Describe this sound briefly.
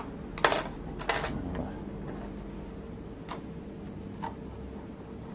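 Disposable wooden chopsticks clicking and knocking against each other and the wooden tabletop as they are woven into a self-supporting lattice bridge.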